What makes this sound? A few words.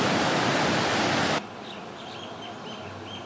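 rushing noise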